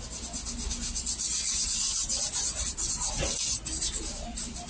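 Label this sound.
charcoal drawing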